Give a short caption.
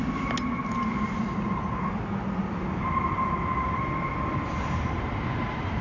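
Jet aircraft engines running with a low rumble and a steady high whine that sinks slightly in pitch.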